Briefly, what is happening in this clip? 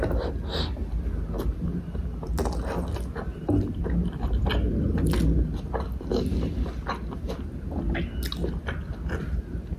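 Close-miked chewing and wet mouth sounds of a person eating butter chicken and rice by hand, with scattered irregular smacks and clicks.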